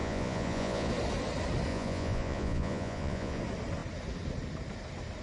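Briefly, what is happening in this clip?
Heavy typhoon swell breaking on a rocky shore: a continuous rumbling wash of surf, with wind on the microphone.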